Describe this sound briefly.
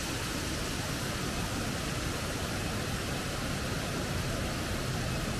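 Steady, unbroken rush of a twin waterfall, two falls pouring down rock into a plunge pool.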